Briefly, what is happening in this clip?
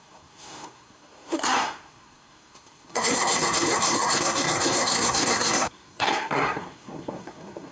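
Woodworking on pine pallet wood: three stretches of steady scraping with sudden starts and stops, the last with a fast, even stroke rhythm, separated by scattered clicks and knocks of wooden parts and tools being handled.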